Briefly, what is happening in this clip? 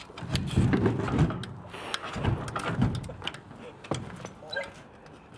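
A mountain bike hopping across old appliances and wooden planks: repeated knocks and thuds of the tyres landing on the sheet-metal tops of a fridge-freezer and washing machine and on the planks, with voices calling out now and then.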